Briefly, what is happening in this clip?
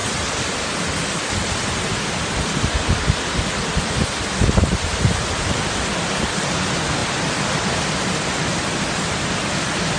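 Heavy hurricane rain pouring down steadily.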